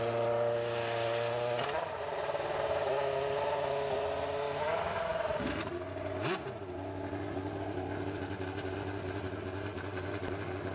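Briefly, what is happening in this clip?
Lotus Formula One car's V8 racing engine running just after being fired up.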